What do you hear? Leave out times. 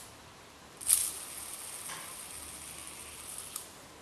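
Plastic fidget spinner flicked by a finger several times, each flick a sharp click.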